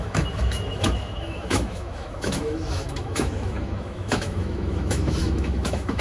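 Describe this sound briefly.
Street traffic.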